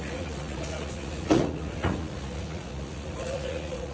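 Steady low drone of ship's machinery, with two short thumps about a second and a half and two seconds in.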